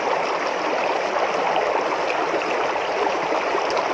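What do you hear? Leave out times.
Shallow rocky river at low dry-season flow, its water running over and between large boulders in small cascades: a steady, even babbling rush.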